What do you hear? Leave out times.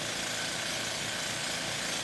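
Toku TS 55 air-powered rock drill in a Morath AK12 drill frame running steadily, hammering its bit down into rock without a break.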